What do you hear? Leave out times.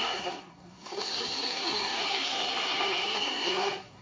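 A turning tool cutting a spinning wood blank on a lathe: long cuts of scraping noise broken by brief pauses.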